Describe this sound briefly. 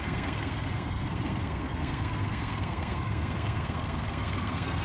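Diesel-hauled passenger train rolling past: a steady low rumble of the locomotive and coaches, the wheels knocking over the rail joints, and several brief high squeals from the wheels along the way.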